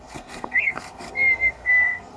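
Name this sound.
birds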